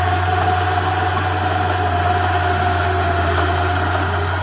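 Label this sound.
bulldozer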